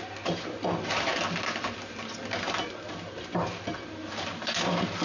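Plastic cling film crinkling as it is stretched and pressed over a glass mixing bowl to cover rising dough, with a few sharp light clicks, the loudest about three seconds in.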